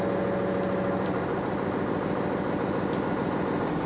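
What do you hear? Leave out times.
Metal clanks and knocks from a truck's steel side panels and chain.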